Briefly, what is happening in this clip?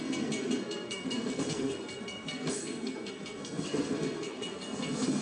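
Ontario Northland train rolling past.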